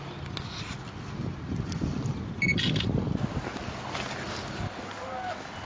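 A camera shutter firing once about halfway through: a brief high beep, then a short sharp click, over a low steady rumble.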